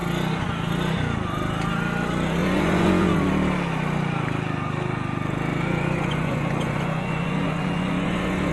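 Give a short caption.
Alpha moped's single-cylinder four-stroke engine running cold with the choke fully off. It revs up and drops back a couple of times as the bike pulls away and changes up through the gears.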